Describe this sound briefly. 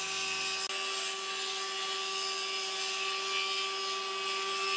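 Combination jointer-planer running with a steady motor whine while softwood boards are fed across the spinning cutterhead.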